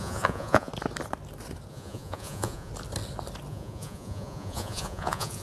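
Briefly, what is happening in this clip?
A person eating close to the microphone: chewing and biting, with many irregular crunches and small clicks, over a steady low hum.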